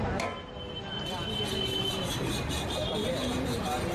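Busy dosa-stall ambience: a sharp knock about half a second in, then quick, repeated clinks and scrapes of a metal spatula on the flat dosa griddles, over crowd chatter.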